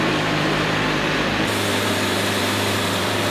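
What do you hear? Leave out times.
Wood-Mizer band sawmill running with a steady mechanical hum as it saws a sassafras log.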